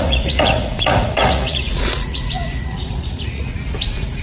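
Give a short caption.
Small birds chirping repeatedly.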